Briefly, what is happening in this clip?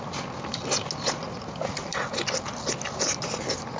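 Close-miked eating: chewing and wet mouth smacks as meat is bitten and pulled from a cooked sheep's head.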